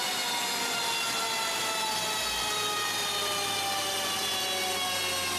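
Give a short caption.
Seat Cupra 290 running on a chassis dyno: a loud, steady whine with many overtones, its pitch falling slowly the whole time as the engine and rollers wind down.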